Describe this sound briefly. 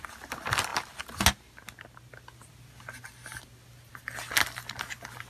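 Play-Doh being pressed by hand into a plastic mold tray and rolled flat with a small wooden roller: soft squishing with scattered light taps and clicks.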